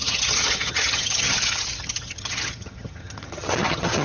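Rustling handling noise, with a few sharp clicks and knocks near the end, as the plastic fuse box cover is held and turned in the hand.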